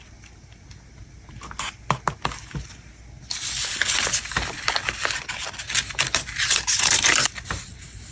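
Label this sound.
paper tearing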